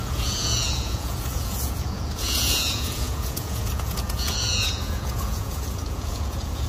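An animal's short high-pitched calls, four in all, about two to three seconds apart, each sliding slightly down, over a steady low hum.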